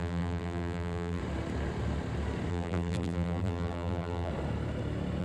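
A steady engine drone with a constant low hum, like a motor idling, and a faint click about two and a half seconds in.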